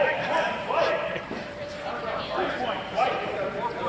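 Indistinct voices of people talking.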